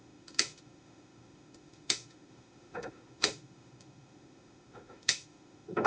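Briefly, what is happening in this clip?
Scissors snipping through wool-blend billiard cloth at a pocket opening.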